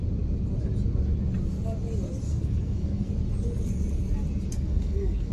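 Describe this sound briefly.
Steady low rumble of a Yutong Nova coach on the move, heard from inside the cabin.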